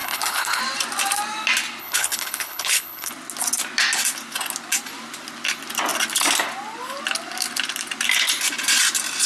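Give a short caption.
Cut walnut parts clacking and knocking against each other and the table as they are lifted off the CNC vacuum table.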